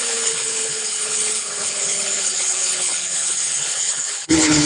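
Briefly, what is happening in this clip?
Electric angle grinder cutting through cement board, a steady gritty cutting noise over a motor whine whose pitch sags slowly as the blade bites.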